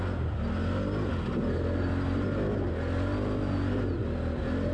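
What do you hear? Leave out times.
4x4 ATV engine running hard on a rough dirt trail, its revs rising and falling with the throttle, over a steady low drone.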